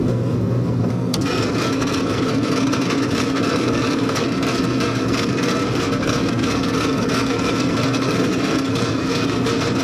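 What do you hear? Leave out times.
Drill press motor running steadily while a twist drill bores mounting holes in a metal block.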